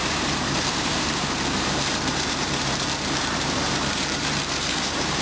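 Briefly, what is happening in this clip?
Large vehicle engine running steadily, a constant low hum under a loud, even rushing noise, typical of a fire engine idling and pumping at a fire scene.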